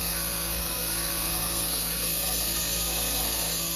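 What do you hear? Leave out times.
PCS-150 single-voltage powder coating gun spraying: a steady hiss of powder and air over a constant electrical hum.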